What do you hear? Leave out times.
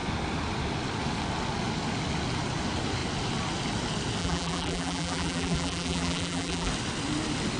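Steady outdoor background noise, an even hum like distant road traffic.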